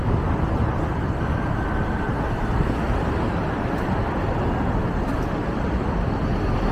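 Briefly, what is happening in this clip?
Street traffic noise from passing cars.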